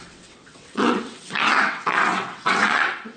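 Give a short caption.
Small dogs play-growling in short, repeated bursts as they pull against each other on a toy in a tug of war.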